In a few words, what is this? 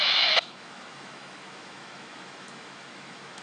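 radio scanner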